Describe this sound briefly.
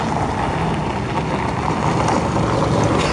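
1985 MAN SL200 city bus's diesel engine pulling away.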